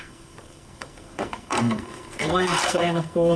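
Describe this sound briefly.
Stiff clear plastic packaging trays crackling and clicking as they are handled and pried open, a string of irregular sharp clicks.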